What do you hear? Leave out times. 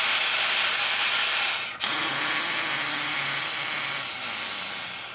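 Air rushing through the straw of a Breath Builder breathing trainer as a person takes long, slow breaths in and out through it, the long-tone breathing exercise.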